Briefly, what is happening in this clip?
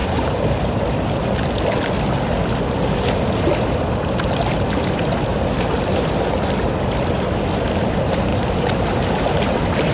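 Steady rushing of fast-flowing river water churning past rocks.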